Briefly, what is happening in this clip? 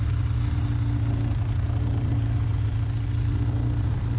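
Snowmobile engine running steadily at low speed while riding.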